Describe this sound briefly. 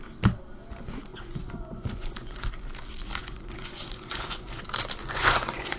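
A few light clicks.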